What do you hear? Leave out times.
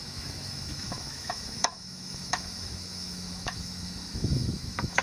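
Light, irregular metal clicks of a 5 mm Allen wrench turning a cowling bolt out of a Yamaha F250 outboard, over a steady low hum.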